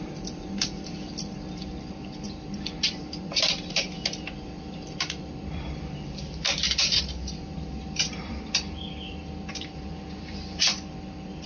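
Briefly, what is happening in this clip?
Scattered, irregular light clicks and clatters as two kittens play at a plastic pet carrier, pawing at its wire door and a dangling string of beads.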